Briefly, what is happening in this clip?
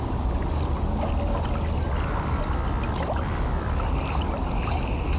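Small waves lapping at the water's edge with steady wind noise on the microphone, and faint scattered ticks from a spinning reel as a blade lure is slowly wound in.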